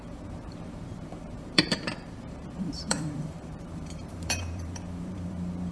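Metal ladle and spoon clinking against ceramic serving bowls: a quick cluster of three clinks just under two seconds in, then single clinks about three and four and a half seconds in.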